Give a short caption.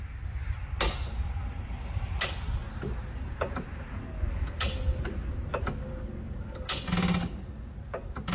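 Scattered sharp clicks and short rattling bursts of metal from an antique hit-miss engine being handled at its ignition and flywheel side. The engine is not running.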